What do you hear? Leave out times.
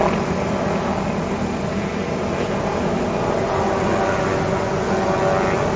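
Helicopter carrying a hanging aerial tree-trimming saw, its rotor and engine running steadily overhead as one continuous pitched drone.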